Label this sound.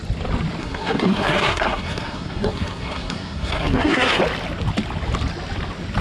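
canoe paddle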